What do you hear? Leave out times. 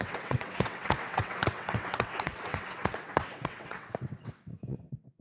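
Audience applauding.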